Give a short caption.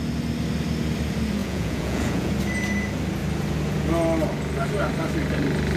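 Alexander Dennis Enviro200 single-deck bus's diesel engine and drivetrain running, heard inside the bus at the front.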